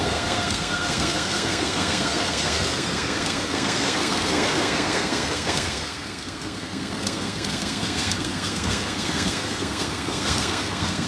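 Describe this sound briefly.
Passenger train running at full speed, heard from an open window of a coach: a steady rush of wheel, track and air noise with the clickety-clack of wheels over rail joints.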